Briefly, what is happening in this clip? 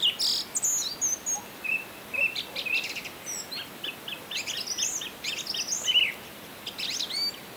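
Small birds chirping and singing, with quick runs of rapidly repeated notes, over a faint steady hiss.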